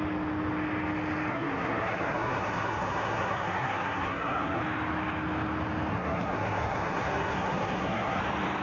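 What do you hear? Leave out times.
Motor vehicle noise: a rushing sound that swells and fades several times.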